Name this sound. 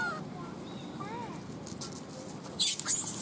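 monkey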